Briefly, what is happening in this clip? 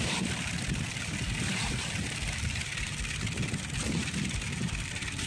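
Steady outdoor noise: wind rumbling on the microphone with a high hiss, and a few soft knocks.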